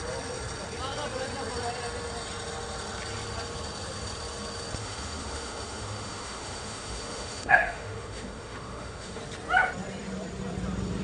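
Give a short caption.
Street ambience with bystanders' voices and traffic.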